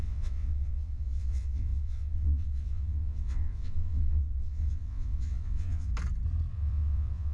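Boat's outboard motor running with a steady low rumble, its sound changing about six seconds in, with a few sharp knocks and clicks over it.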